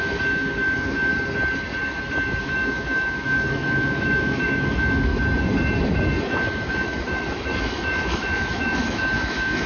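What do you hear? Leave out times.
A freight train of tank cars rolling steadily past.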